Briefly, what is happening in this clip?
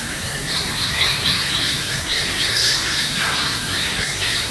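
Steady rain hiss with many birds calling over it.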